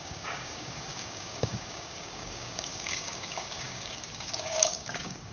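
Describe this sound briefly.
Water poured from a glass into a hot pan of liver frying in an oily onion and tomato sauce: a steady pouring and sizzling hiss.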